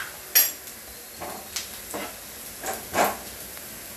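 Wooden spatula stirring chilli powder into frying onions in a non-stick frying pan: irregular scrapes and knocks against the pan. A sharper, ringing clink about half a second in is the loudest.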